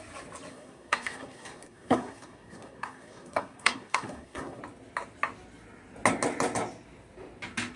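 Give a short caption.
A spatula scraping and knocking against the inside of an aluminium pressure cooker while chicken and vegetables are stirred, in irregular clinks and scrapes.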